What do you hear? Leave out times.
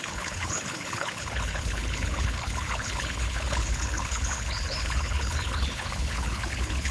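Water trickling steadily, as from a small stream or garden water feature, with scattered high bird chirps.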